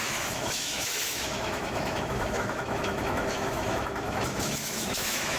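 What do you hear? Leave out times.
Spoon-making factory machinery running steadily, with a hissing noise that swells several times.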